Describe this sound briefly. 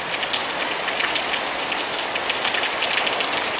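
Rain falling as a steady hiss with a light patter.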